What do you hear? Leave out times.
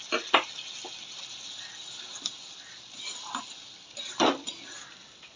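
Boiled masoor dal hitting a hot kadai of fried onion and tomato and sizzling.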